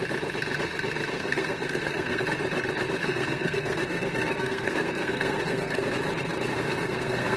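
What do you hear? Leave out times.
Drill press motor and spindle running steadily, an even mechanical hum with several constant tones that hold their pitch throughout.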